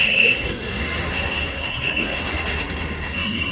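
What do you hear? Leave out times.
A slow-rolling freight train.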